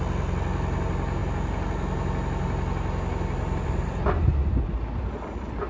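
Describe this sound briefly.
Caterpillar 944 wheel loader's diesel engine running steadily.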